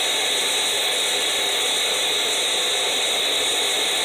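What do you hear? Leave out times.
Vacuum cleaner running at full suction, a loud, even rushing noise with a high whine, as its hose sucks up ants from paving.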